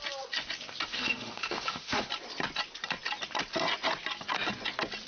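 A run of sharp knocks and taps at irregular spacing, several a second.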